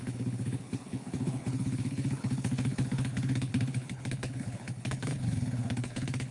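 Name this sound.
motorcycle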